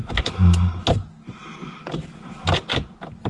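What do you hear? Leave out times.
Irregular clicks, taps and knocks of hands and a screwdriver working at a car's plastic dashboard trim while its screws are taken out.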